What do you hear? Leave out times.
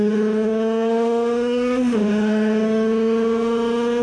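Air-cooled, piston-port 50cc two-stroke engine of a Puch Cobra race moped at high revs on the ride, heard from on board.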